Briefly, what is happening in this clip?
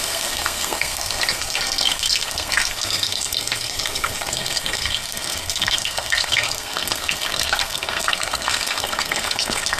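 Battered tempura deep-frying in hot oil.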